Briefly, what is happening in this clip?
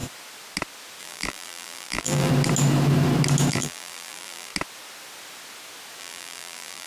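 Computer mouse clicking: about a dozen sharp clicks, some in quick pairs, over a faint electrical hum that comes and goes.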